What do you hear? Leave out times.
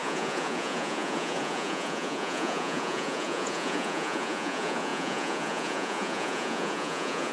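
Steady rushing of flowing river water, an even, unbroken noise.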